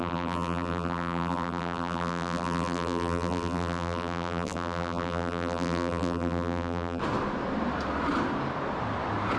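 Steady rumble of road traffic crossing the concrete highway bridge overhead, with a few short sharp knocks mixed in.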